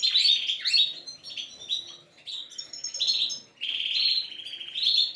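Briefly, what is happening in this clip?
Canaries chirping and calling: repeated runs of rapid, buzzy high cheeps.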